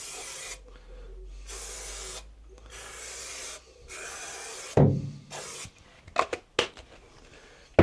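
Aerosol spray adhesive can hissing in about six short bursts, each starting and stopping sharply. After that come a few sharp knocks, the loudest about five seconds in and again near the end.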